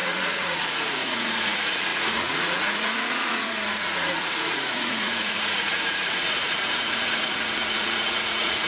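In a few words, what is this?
car engine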